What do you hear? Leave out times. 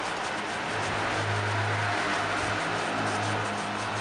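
Caustic soda solution fizzing and crackling in a steel bike frame's seat tube as it eats away an aluminium seat post, giving off hydrogen.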